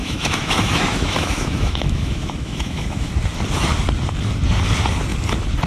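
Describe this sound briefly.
Wind buffeting the microphone with a steady low rumble, over faint rustling of clothing and a few scattered crackles from a small campfire.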